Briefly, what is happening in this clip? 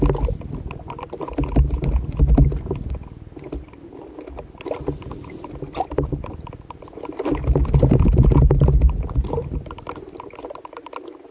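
Small waves slapping and gurgling against the side of an inflatable boat.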